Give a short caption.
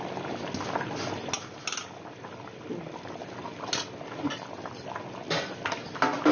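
Mutton curry bubbling in a metal pressure cooker pot.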